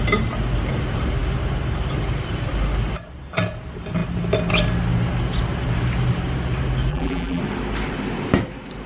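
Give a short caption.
Steady low rumble of room noise, with scattered clinks and taps of dishes and utensils; the sound changes abruptly a few times.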